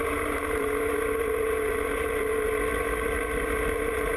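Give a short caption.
John Deere 2305 compact tractor's three-cylinder diesel engine running steadily, a constant low drone with a steady hum.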